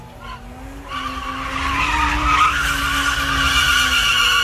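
Car tyres squealing hard as the car spins donuts in a burnout. It is a wavering high screech that rises in after about a second and cuts off sharply near the end.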